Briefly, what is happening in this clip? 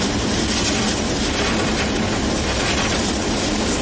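Diesel locomotive running along the track, heard from the cab, with a steady engine rumble and wheels clattering over rail joints.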